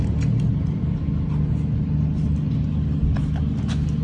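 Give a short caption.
A steady low mechanical hum, with faint scattered clicks over it.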